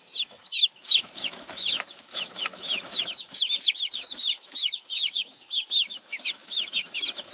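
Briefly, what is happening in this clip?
A brood of baby silkie chicks peeping continuously, many rapid high-pitched peeps overlapping.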